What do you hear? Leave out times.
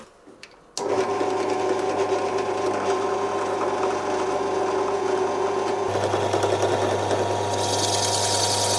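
A few light clicks.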